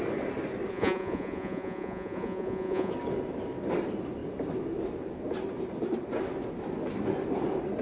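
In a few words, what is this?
train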